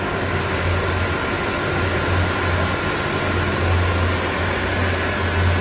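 Maho MH-600 milling machine's power feed running, a steady low hum and whir as the slide traverses after the feed speed has been raised.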